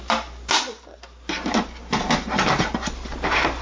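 Plastic lid of a WOPET automatic pet feeder's food hopper being fitted back on: two sharp knocks in the first second, then a run of lighter, irregular clicks and taps as it is worked into place.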